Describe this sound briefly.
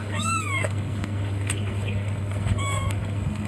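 Very young kittens mewing.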